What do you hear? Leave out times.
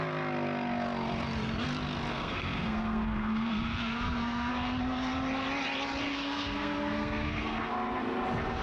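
Lamborghini Huracán GT3 race cars' V10 engines passing one after another.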